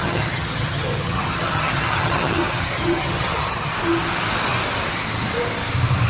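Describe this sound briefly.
Several radio-controlled sprint cars racing on a dirt oval: a high motor whine that rises and falls over and over as the cars speed up and slow, over a steady hiss of tyres on dirt.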